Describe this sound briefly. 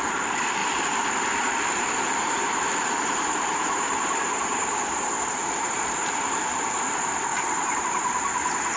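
A steady, high-pitched chorus of insects.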